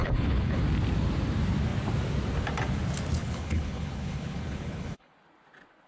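Wind buffeting the microphone with a loud, low rumble, broken by a few sharp knocks and clicks. About four and a half seconds in it cuts off suddenly to near silence.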